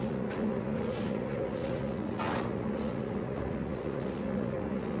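A steady low electrical or machine hum, with faint rubbing and one brief soft knock about two and a half seconds in from gloved hands working at the end of a rocket motor casing.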